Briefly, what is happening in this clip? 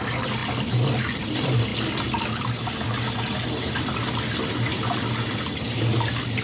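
Kitchen tap running onto boiled noodles in a stainless steel sink as they are rinsed and chilled for hiyashi chuka.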